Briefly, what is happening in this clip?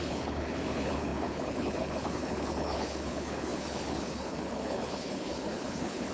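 Freight cars of a long Canadian Pacific train rolling steadily past at close range: a continuous rumble of steel wheels on rail with clicking over the rail joints. Thin wheel squeal comes and goes.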